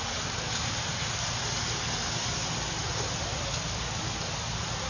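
Steady low rumble with a hiss of outdoor noise, level throughout, with no distinct event.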